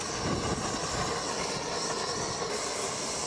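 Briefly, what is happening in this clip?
Gas blowtorch flame running with a steady, loud rushing hiss as it singes the skin of pork trotters.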